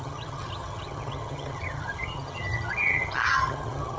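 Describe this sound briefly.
A fox barking.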